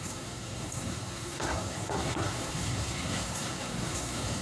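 Wooden spatula stirring grated potato frying in oil in a nonstick pan: a soft, steady sizzle with scrapes and light taps of the spatula against the pan, about eight in all.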